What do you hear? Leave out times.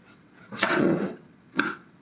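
Circuit-board handling on a wooden bench: a few faint small clicks.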